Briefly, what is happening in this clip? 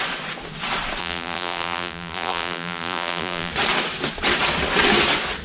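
Footsteps crunching and rustling through dry corn stalk bedding.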